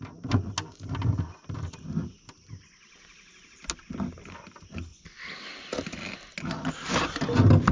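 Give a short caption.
Irregular knocks and thumps of a channel catfish being handled and unhooked on a boat floor.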